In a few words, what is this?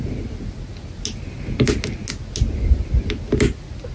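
lock pick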